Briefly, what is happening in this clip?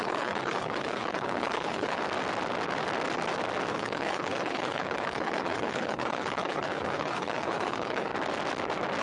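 Steady rush of wind and road noise from a fire engine (pump tender) driving at speed, with wind buffeting the microphone held at the cab window.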